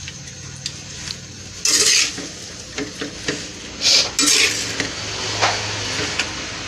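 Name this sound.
spoon and pan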